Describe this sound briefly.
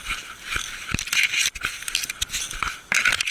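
Dry fallen leaves and twigs crackling and rustling as a cat walks through them, brushing against the GoPro mounted on it, with a run of sharp snaps.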